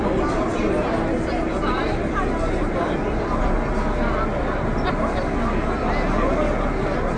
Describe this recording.
essen-steele: straßenfest kaiser-otto-platz